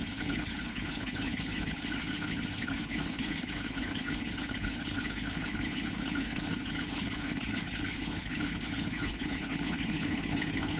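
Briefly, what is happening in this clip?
Boat's V8 sterndrive engine idling steadily on the trailer, its exhaust coming out of twin through-transom pipes with cooling water.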